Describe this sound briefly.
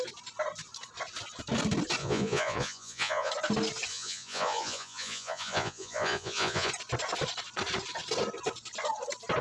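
Hands handling ground pork filling and rolling it in cabbage leaves on a plastic cutting board: irregular soft taps, clicks and wet squelches.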